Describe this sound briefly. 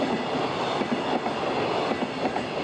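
Freight train of container flatcars rolling past close by: a steady rush of wheel and rail noise with constant clickety-clack over the rail joints.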